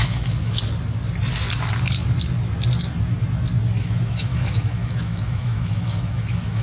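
Macaques biting and chewing food: irregular small crisp crunches and clicks over a steady low hum.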